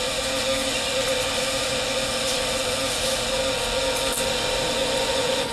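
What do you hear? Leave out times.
Maslow CNC chain motor running with a steady whine as it pays out chain during calibration.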